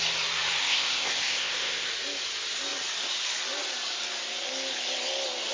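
Sound of a walk along a rocky trail played back at four times speed: a steady hiss, with short faint chirping pitches over it from about a second in.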